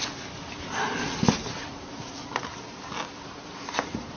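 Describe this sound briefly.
Small handling noises of a plastic laptop case being worked with a guitar pick and fingers.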